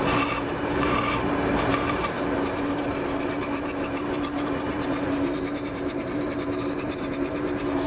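Small vertical belt sander running with a steady hum while a plywood gear's teeth are pressed against the belt, a continuous rasp of wood on abrasive as the tooth edges are smoothed and rounded.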